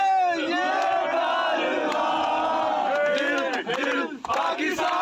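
A group of men loudly singing a chanted chorus together, with hand clapping near the end.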